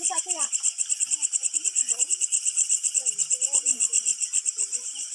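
Chorus of night insects trilling in a fast, even pulse of about ten beats a second, high-pitched and steady.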